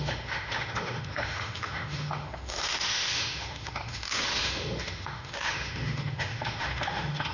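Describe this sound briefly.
Giant panda biting and chewing a bamboo shoot.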